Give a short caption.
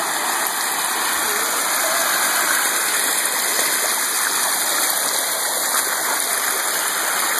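River water spilling over the edge of a concrete low-water crossing: a steady rushing sound.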